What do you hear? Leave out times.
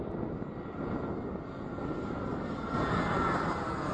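Airbus A320 airliner on final approach with its landing gear down, jet engines running steadily.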